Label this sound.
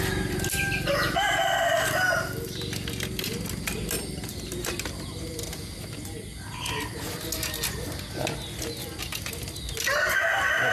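rooster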